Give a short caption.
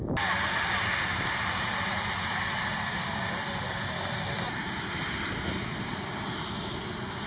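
A-10 Thunderbolt II's twin General Electric TF34 turbofan engines running with a steady jet hiss and whine.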